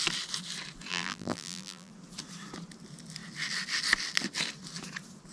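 Knife cutting a mackerel fillet into bait on a rock: faint scraping and tearing of the blade through the fish, with a few light clicks.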